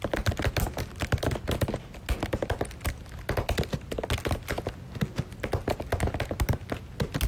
Sound effects > Objects / House appliances
Typing on a keyboard at a fast pace.
business, laptop, typing